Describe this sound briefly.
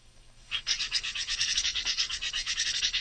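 Sooty-headed bulbul (kutilang) noisy chattering calls, played as a bird-lure recording.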